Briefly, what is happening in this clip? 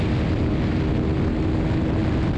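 KTM RC 390's single-cylinder engine running under way on the move.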